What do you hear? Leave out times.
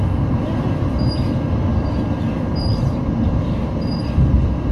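Sheffield Supertram tram heard from inside the car while running on street track: a steady rumble of wheels on rail with a low motor whine that shifts in pitch as the speed changes.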